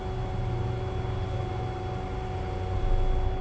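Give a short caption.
Schindler hydraulic elevator ascending.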